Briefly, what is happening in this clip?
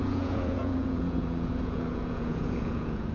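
Motorcycle engine running while riding, its note sinking slowly.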